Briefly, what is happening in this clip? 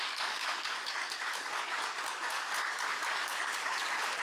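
Audience applauding.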